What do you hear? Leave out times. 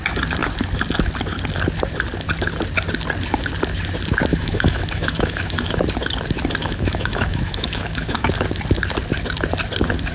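Boxer dog licking and smacking at peanut butter stuck in its mouth: a faint, irregular run of quick wet tongue clicks and lip smacks.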